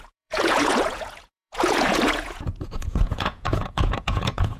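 Developer solution sloshing in short bursts in a plastic basin as a printed circuit board is rocked in it by hand. From about halfway there is a run of sharp, irregular clicks and taps as a small plastic bottle is handled and opened.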